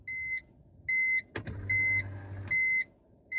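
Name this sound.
car warning chime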